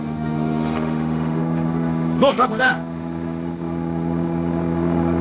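Steady drone of a small boat's engine running on the water, holding one even pitch, with a man's brief spoken reply about two seconds in.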